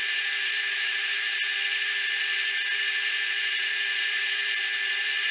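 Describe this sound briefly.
Milling machine spindle running steadily with a constant whine while a twist drill bores the tapping hole for an M6 thread in a small T-nut held in the vise.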